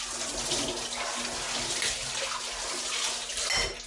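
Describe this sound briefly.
Kitchen tap running into a stainless steel sink.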